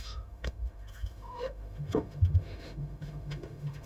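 A wooden rolling pin and hands on a floured work surface: a brief brushing sweep at the start, scattered light taps, and one sharp knock about two seconds in as the rolling pin is handled.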